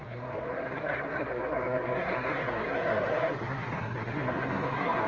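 Steam locomotive whistle held as a steady chord until about three and a half seconds in. Under it, the rumble and clatter of a passing train grows louder from about half a second in.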